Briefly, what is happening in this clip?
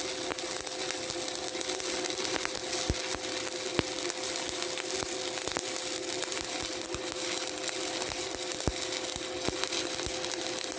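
Shielded metal arc (stick) welding arc burning steadily, with a continuous crackle and many sharp pops, over a steady hum. The arc is laying the final cap pass of a vertical-up 3G test plate, electrode positive at about 110 amps.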